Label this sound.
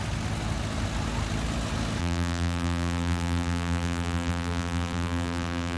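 tractor engine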